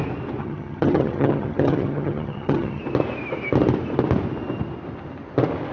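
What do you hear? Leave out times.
Many fireworks going off at once across a city: a dense, continuous crackle of bangs and pops.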